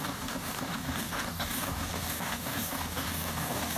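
Antique Carette and Schoenner toy live-steam vertical engines running together under steam, giving a rapid, continuous mechanical ticking and clatter over a steady low hum.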